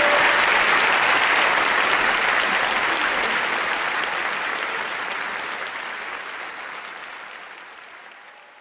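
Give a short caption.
A large concert-hall audience applauding.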